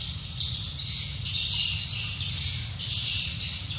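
Ambient chorus of high-pitched chirping from birds and insects, rising and falling in patches, over a low, steady rumble.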